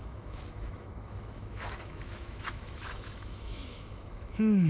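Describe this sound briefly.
Footsteps on gravel and dirt, with a steady high insect trill behind them.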